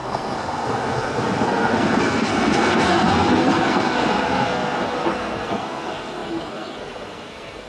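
A-class electric tram rolling past on the rails, its running noise growing louder to a peak about three seconds in, then fading as it slows at the platform.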